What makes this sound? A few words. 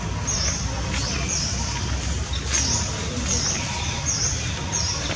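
bird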